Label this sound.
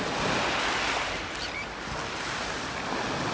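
sea waves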